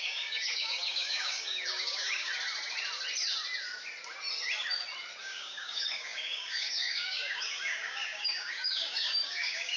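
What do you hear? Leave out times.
Many white-rumped shamas singing at once: a dense, unbroken tangle of overlapping whistles, chirps and rattling phrases with no pause.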